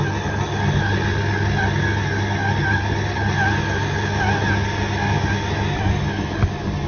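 Kenwood stand mixer's motor running steadily while its dough tool churns flour and water into a shaggy, crumbly dough. There is a single brief knock near the end.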